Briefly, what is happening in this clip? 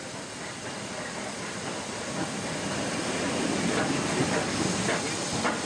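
Steam locomotive passing close along the platform.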